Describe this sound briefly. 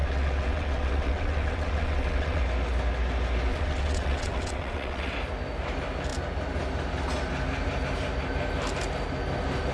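EMD GP38 diesel-electric locomotive with a two-stroke V16 engine approaching at low speed. The engine runs with a steady low drone that slowly grows louder, with scattered sharp clicks over it.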